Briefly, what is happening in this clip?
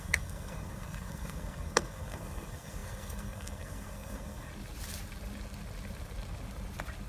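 Steady low rumble of wind on the microphone, with a few light clicks of cookware.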